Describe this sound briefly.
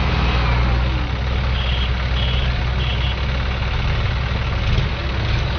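Diesel tractor engines running steadily under load, a low hum with a deep, even beat, as a John Deere tractor tows a Kubota tractor that is stuck with a loaded soil trolley.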